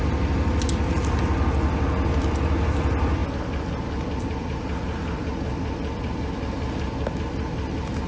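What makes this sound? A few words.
rumble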